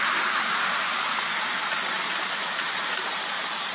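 Steady outdoor background noise with no distinct source, and a single sharp click about three seconds in.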